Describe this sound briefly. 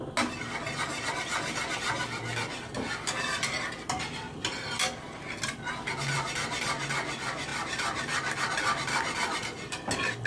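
A wire whisk stirring creamy soup in a square nonstick pan, its metal wires scraping and rasping against the pan's bottom and sides in long continuous stretches.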